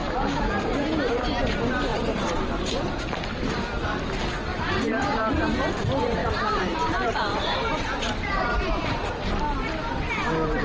nikkō, tōshō-gu shrine, plateau
inside the shrine area on the first plateau - school classes taking group photographs - visitors talking and taking photographs of the location
international city scapes and topographic field recordings
20 August 2010